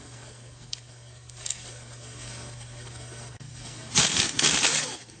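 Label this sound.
scraping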